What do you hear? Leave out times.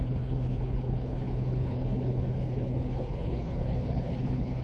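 Small single-engine propeller plane's engine running at high power, heard from inside the cabin during the takeoff roll: a loud, steady drone with a constant low tone.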